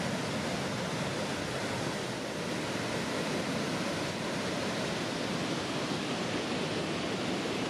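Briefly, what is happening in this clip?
Cave Falls, a wide, low waterfall on the Fall River, rushing steadily: an even, unbroken wash of falling water.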